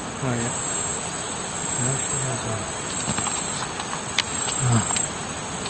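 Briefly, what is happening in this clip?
Rainforest insect chorus: a steady high-pitched shrill that holds throughout.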